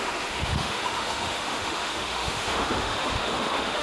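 Water from a small mountain spring running steadily over rocks, a continuous trickling rush, with a brief low thump just under a second in.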